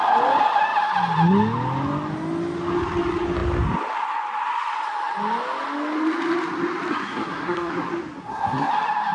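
A drifting car's VQ V6 engine revving hard while its rear tyres squeal in a sustained slide. The revs climb twice; the first climb cuts off sharply about halfway through, and a new climb starts near the end.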